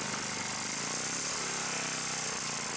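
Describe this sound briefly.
Tecumseh Enduro OHH55 single-cylinder small engine running, its speed shifting up and down several times as the throttle and idle are worked. It won't settle at low idle, which the owner puts down to a broken throttle spring.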